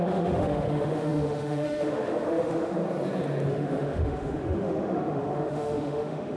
A blurry conversation in the extremely reverberant Hepworth Wakefield museum.
(zoom H4n)